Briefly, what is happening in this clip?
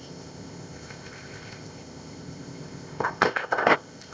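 Steady low hum.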